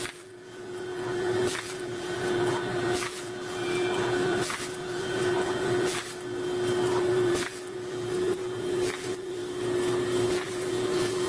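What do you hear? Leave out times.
LY 1250Ed plastic bag-making machine with wicketer running: a steady mechanical hum with a constant tone.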